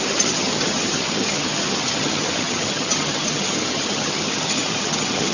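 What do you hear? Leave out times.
Thin potato slices frying in olive oil on a stainless teppanyaki griddle held at 180 °C: a steady sizzle with scattered small crackles.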